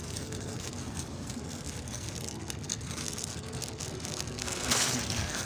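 Thin plastic bag rustling and crinkling as it is handled, with a louder crinkle about four and a half seconds in, over a steady hiss.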